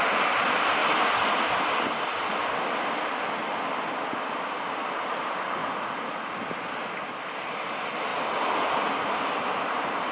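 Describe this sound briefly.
Sea surf breaking and washing over a stony cobble beach, a steady rush that swells louder with each incoming wave, several times over.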